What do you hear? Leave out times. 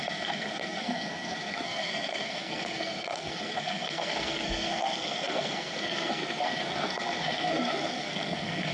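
Underwater ambience: a steady, muffled water noise with scattered sharp clicks and cracks, and a faint steady high whine.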